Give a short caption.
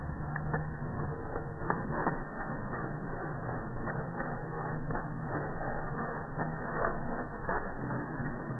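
Peacock shaking its fanned tail feathers.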